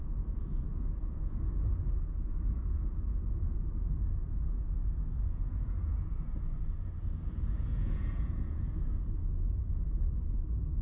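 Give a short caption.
Car driving at town speed, heard from inside the cabin: a steady low rumble of road and engine noise.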